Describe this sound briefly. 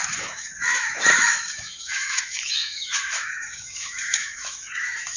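Birds calling over and over, short calls close together and overlapping.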